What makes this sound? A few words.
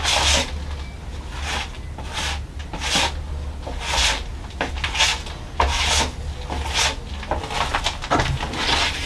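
scraping tool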